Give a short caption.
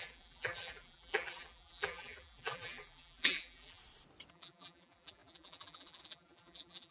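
Kitchen knife cutting fresh red chillies on a wooden cutting board: a few scattered cuts.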